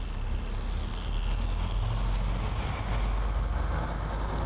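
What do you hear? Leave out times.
Scania V8 truck engine running with a deep, steady drone among passing traffic.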